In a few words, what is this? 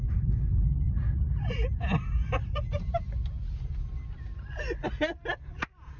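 car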